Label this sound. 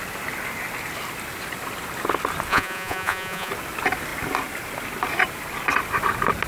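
footsteps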